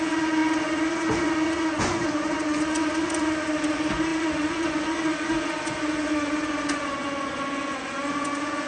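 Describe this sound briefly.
A motor runs steadily with one held pitch and a stack of overtones.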